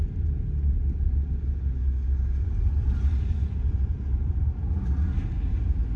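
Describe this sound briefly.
Car road noise heard from inside the cabin while driving on wet pavement: a steady low rumble of engine and tyres with a swell of tyre hiss now and then.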